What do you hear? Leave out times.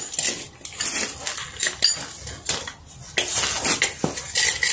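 Irregular metal clinks, taps and scrapes of hand tools and bolts on metal car parts.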